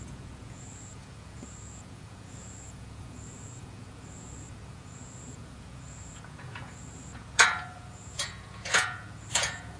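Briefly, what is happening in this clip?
Scattered sharp clicks and metal knocks from solar tracker parts being handled and fitted, coming in clusters.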